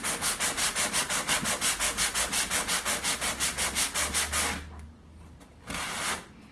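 Sanding block rubbed quickly back and forth over dried joint compound along a model railway rail, about five strokes a second, stopping about four and a half seconds in. A short scuff follows a second later.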